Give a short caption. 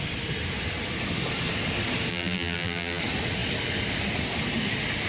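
Two coupled HLB electric multiple units pulling out, their traction motors whining and rising in pitch as they accelerate.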